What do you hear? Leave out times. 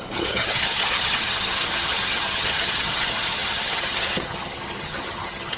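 Wet ground coconut masala paste sizzling as it hits hot oil with its tempering of mustard seeds, cumin and curry leaves in a non-stick kadai.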